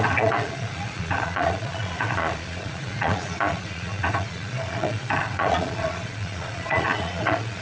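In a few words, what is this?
spatula on pan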